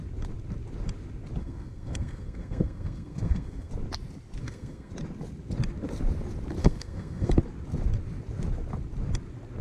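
Footsteps of a person walking along a dirt and grass path, about one and a half steps a second, over a steady low rumble.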